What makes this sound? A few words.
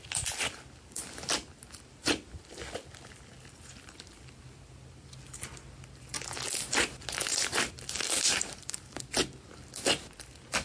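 slime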